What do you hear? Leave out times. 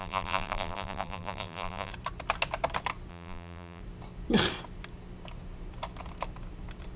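Typing on a computer keyboard in irregular bursts of keystrokes, some runs fast and dense, over a steady low hum.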